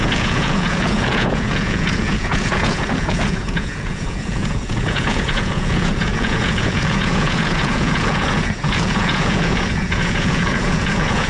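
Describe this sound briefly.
Mountain bike riding fast down a dirt singletrack: a steady rumble of knobby tyres on the trail and wind buffeting the microphone, with scattered knocks and rattles from the bike over bumps.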